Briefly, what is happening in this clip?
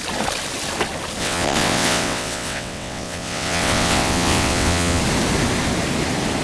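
Small ocean waves breaking and washing up a sandy shore.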